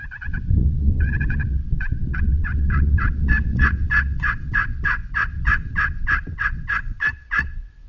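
Hand-worked turkey call sounding a long, even run of hen-style yelps, about three to four notes a second, after two short opening bursts; the run stops shortly before the end. Wind rumbles on the microphone underneath.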